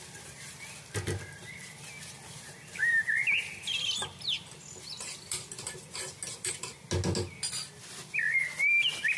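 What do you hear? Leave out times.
Chopped onion frying in a nonstick pot, stirred with a silicone spatula: scrapes and knocks against the pot.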